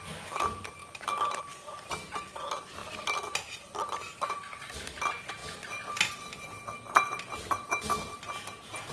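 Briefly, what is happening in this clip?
A plastic spoon clinking and scraping against a ceramic bowl as a boiled egg is rolled around in red food colouring, with irregular knocks and the bowl ringing briefly after the harder ones.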